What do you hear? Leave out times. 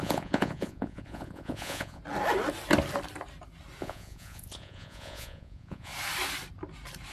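Zipper of a fabric-covered hard-shell carrying case being drawn around the case's edge in a run of short rasps.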